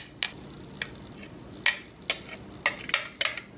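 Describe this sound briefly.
Metal spoon tapping and scraping against a plastic food-maker jar, its lid and a plastic freezer tray while scooping strawberry puree: a string of light, irregular clicks.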